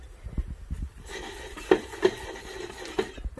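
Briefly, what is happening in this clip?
Wire balloon whisk beating thick dalgona coffee mixture in a metal bowl: irregular light clicks and scrapes of the wires against the bowl's side.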